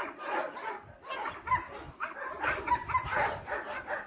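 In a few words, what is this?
dog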